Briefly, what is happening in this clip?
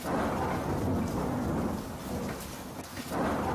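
Thunderstorm: rain hissing steadily, with three sudden loud claps of thunder.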